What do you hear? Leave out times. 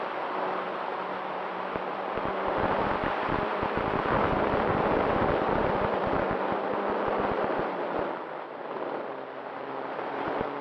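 Radio-controlled model airplane's motor and propeller heard from a camera mounted on the plane, with heavy wind buffeting and crackle on the microphone.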